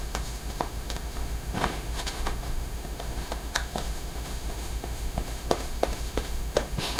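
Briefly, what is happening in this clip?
Trading cards handled by hand: soft clicks and light slaps of card stock as cards are flipped through and turned over.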